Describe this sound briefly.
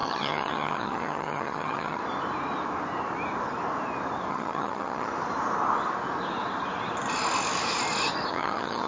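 Small birds chirping and singing on and off over a steady background rush.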